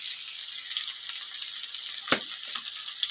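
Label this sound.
frying food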